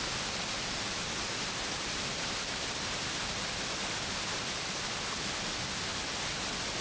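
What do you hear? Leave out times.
River waterfall: water pouring over the falls in a steady, unbroken rushing hiss.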